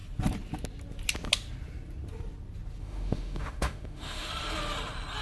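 A few sharp clicks and knocks of tools being handled, then a cordless drill-driver running for about a second and a half near the end, driving a screw into the sandwich toaster's sheet-metal plate.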